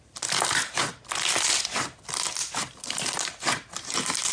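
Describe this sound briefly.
Hands squeezing and kneading a large mass of clear slime full of crunchy bits, giving repeated bursts of crackling and popping with each squeeze.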